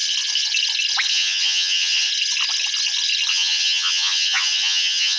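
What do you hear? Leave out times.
Night chorus of calling insects: a dense, steady, high shrilling with one constant tone under it and many short chirps scattered throughout.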